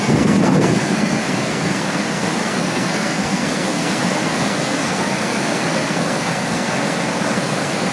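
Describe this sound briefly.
Rough storm surf breaking and washing up the shore in a steady rush of white water, with wind on the microphone.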